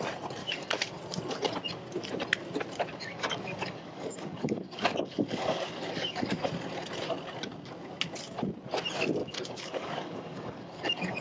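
Sany SY50U mini excavator working in brush: engine running steadily under many sharp, irregular cracks and snaps of branches and roots as the bucket tears out a stump and brush.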